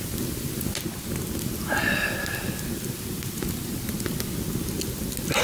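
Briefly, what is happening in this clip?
Small wood campfire crackling: a handful of sharp, separate pops over a faint steady background.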